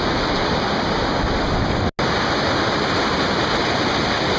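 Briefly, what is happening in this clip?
Steady rush of whitewater rapids pouring over river rocks.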